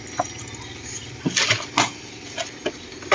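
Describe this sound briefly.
Light metal clinks and knocks of parts being handled around a brush cutter engine.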